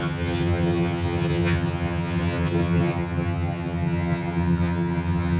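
A pan heating on a lit stove: a steady low hum with scattered light crackles and ticks.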